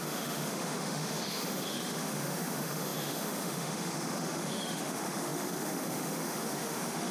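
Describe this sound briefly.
Outdoor ambience.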